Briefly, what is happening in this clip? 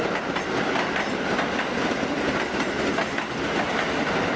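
Two Pullman-Standard R46 subway trains running through the station, a steady rumble of wheels on rail with a dense clickety-clack over the rail joints.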